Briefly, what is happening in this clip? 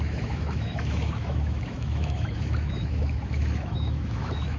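Strong wind buffeting the microphone: a steady low rumble with a faint hiss over it.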